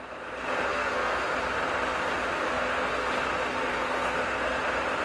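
Steady rumble and hum of idling vehicle engines, fading in over the first second.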